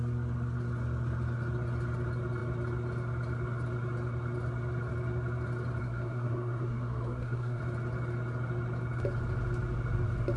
bathroom ambient
The sound of a bathroom: a fan and dripping water.
fan, bathroom, sink, drip, leaking, water, faucet, tap, leaky